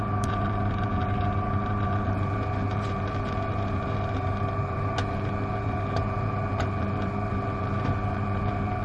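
Peugeot Outillage pillar drill running steadily with an even motor hum as its bit is fed down into a block of wood, with a few light ticks.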